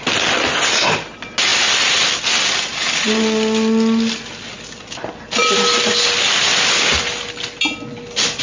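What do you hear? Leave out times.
Plastic bags and a bag of potting soil crinkling and rustling as they are handled and cut open with scissors, with light knocks of a ceramic plant pot on the table.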